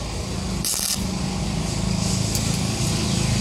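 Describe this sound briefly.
Arc welder tacking steel truss members.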